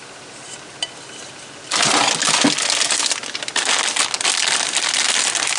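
Clear plastic bag of model-kit parts crinkling and crackling as it is handled, starting about one and a half seconds in.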